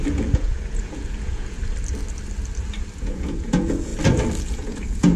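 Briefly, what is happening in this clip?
Battered carp pieces deep-frying in hot oil at 375°F in a two-basket electric deep fryer, bubbling and crackling steadily.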